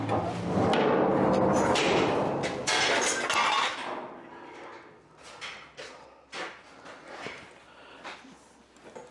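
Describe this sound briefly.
Steel parts clanking and knocking as a bent steel tiller tube is handled and carried, in irregular metallic knocks.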